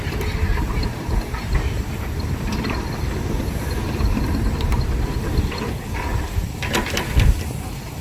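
Aluminium sliding driveway gate opening under its electric gate operator: a steady low rumble of the motor and the gate rolling along its track. A short clatter and a knock come near the end.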